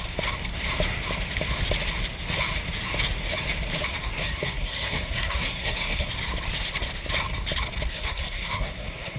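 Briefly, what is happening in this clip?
Bicycle riding along a road at night: wind rushing over the handlebar-mounted microphone and the rumble of the tyres, with a steady rattle of the bike and a few sharper knocks from bumps.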